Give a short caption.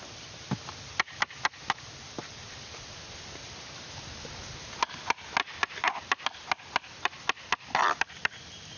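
Kitchen knife cutting dragon fruit flesh into cubes: a few scattered sharp strokes.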